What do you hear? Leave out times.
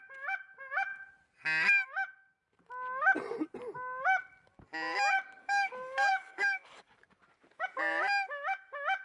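Goose honking.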